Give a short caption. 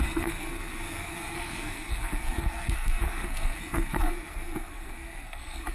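Wind rushing over an action camera's microphone on a paraglider in flight.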